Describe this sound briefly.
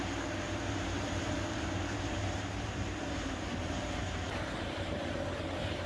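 Motorboat engine pushing an inflatable boat upriver.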